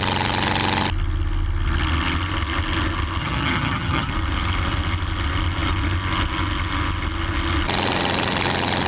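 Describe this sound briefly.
Single-engine propeller plane's piston engine running steadily as the plane rolls along the runway. Its tone changes abruptly several times.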